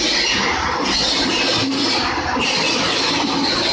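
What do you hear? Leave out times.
Old farm tractor's engine running steadily, a low drone under a lot of rough noise.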